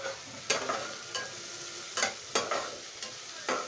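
Spatula stirring chopped onions, tomatoes and chillies in a kadai, with about six sharp scrapes and knocks of the spatula against the pan over a faint sizzle of frying.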